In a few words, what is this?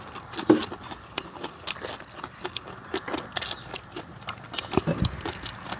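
chewing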